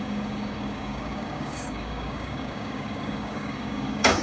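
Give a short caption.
Mecca Turn 460x1000 engine lathe running with a steady mechanical hum.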